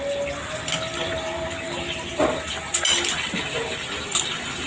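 Steady wash of flowing river water, with one sharp clink of a metal spoon against a bowl about three seconds in.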